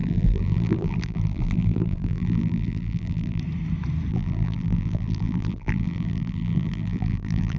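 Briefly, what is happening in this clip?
Boat engine running under way, a steady low rumble with wind buffeting the microphone.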